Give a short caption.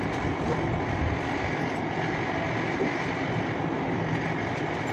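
Steady rushing, humming mechanical noise with a faint high whine over it, as of fans running in a room, with a light tick or two.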